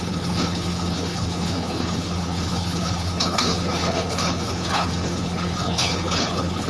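Egg fried rice frying in a black iron wok over a gas burner: a steady sizzle over a low hum, with a few metallic clinks of ladle and bowl against the wok, one at the start and another about three and a half seconds in as cooked rice is tipped in.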